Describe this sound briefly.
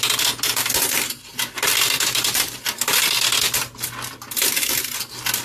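Quarters clinking and clattering in a coin pusher arcade machine as they are played onto the coin-covered playfield.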